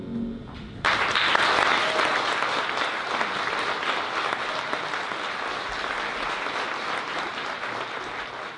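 The final chord of a piano accompaniment dies away, then about a second and a half in an audience breaks into applause, which carries on steadily and cuts off abruptly near the end.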